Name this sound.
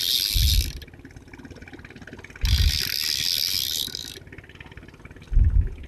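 fishing reel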